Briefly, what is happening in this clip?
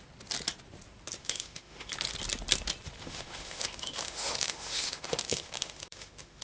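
A chihuahua biting and chewing a crinkly plastic packet: irregular crackling and crinkling of the plastic.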